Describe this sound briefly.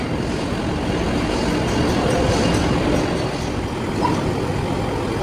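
Machine-shop machinery running steadily with a constant hum.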